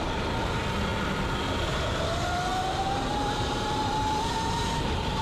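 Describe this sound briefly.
Sur-Ron electric dirt bike ridden at speed on a dirt trail: the electric motor's whine rises and falls in pitch several times as the throttle is opened and eased, over a steady rush of wind and trail noise.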